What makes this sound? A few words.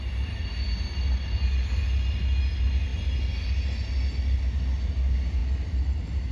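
train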